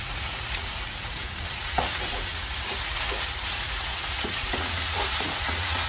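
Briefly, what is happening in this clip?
Shredded cabbage, vegetables and cheese sizzling in a nonstick frying pan over a gas burner while being stirred, with short scrapes of the utensil against the pan.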